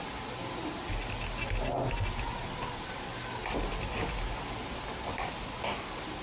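Scattered light clicks and taps of hands turning and pressing on a Canon SL2 DSLR's body, several at irregular intervals over a quiet background.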